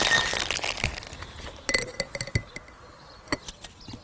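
Ice rattling hard inside a stainless-steel cocktail shaker as it is shaken, stopping about half a second in. After that come a few sharp metallic clinks and taps as the shaker is opened and handled.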